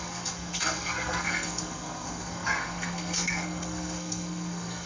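Cooking utensils clinking and clattering against pans and dishes a few times, the loudest clack about a second in, with a low steady tone underneath.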